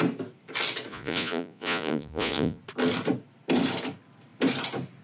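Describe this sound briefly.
Hand screwdriver driving the T30 Torx screws back into the new trunk-lid handle.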